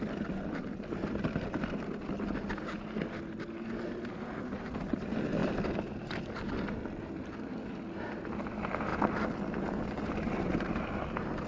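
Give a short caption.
Felt Decree 3 mountain bike rattling down a rocky dirt trail: tyres rolling over loose rock and dirt, with many sharp knocks and clatters from the bike as it hits rocks and bumps.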